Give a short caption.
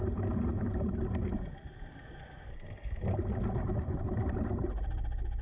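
Scuba diver breathing through a regulator underwater.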